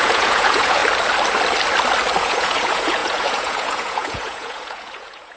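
Steady rush of running, splashing water. It fades away over the last couple of seconds and stops just before the end.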